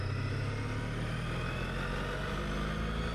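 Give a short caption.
A vehicle accelerating on the road, its drive note rising slowly in pitch over steady road and wind noise.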